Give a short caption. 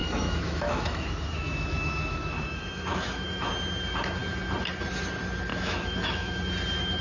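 Foundry sand rammed by hand with a wooden rammer into a metal core box.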